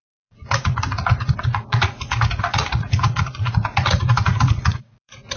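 Typing on a computer keyboard: a quick, quiet run of key clicks starting under half a second in, a short pause near the end, then a few more keystrokes.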